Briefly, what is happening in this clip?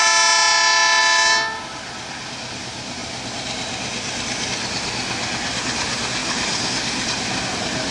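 ALCO WDM-2 diesel locomotive's 16-cylinder engine working hard with the throttle wide open under a 21-coach load, chugging louder as it approaches and passes.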